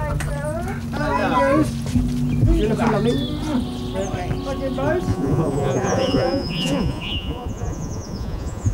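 Indistinct chatter of several people talking and greeting one another, with a few bird chirps and a short high trill in the second half.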